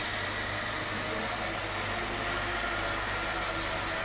Little Hanoi, Libus
Recording from the Vietnamese Market Halls SAPA in Libuš. The Little Hanoi is hidden in the outskirts, inside the industrial complex of the former nightmarish Prague Meat factory. They call the Market SAPA, inspired paradoxically by a beautiful town somewhere in the Vietnamese mountain range near the Chinese border.